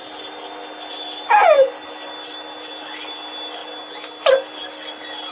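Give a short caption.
Cordless electric beard trimmer running with a steady buzz as it shaves, on a brief charge after its battery ran flat. Loud animal calls cut across it.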